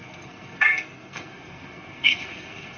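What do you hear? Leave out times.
A perforated metal ladle clinking and scraping against a metal wok as prawns in a little liquid are stirred. There are about half a dozen sharp knocks.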